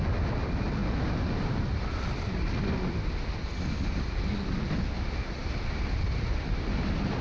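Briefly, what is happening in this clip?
Airflow of a paraglider in flight buffeting the camera's microphone.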